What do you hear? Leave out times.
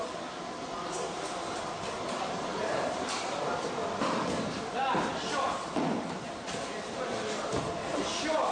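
Padded practice swords striking round shields and padded armour.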